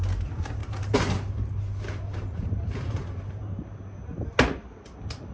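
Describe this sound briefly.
Scattered knocks and clicks over a steady low hum.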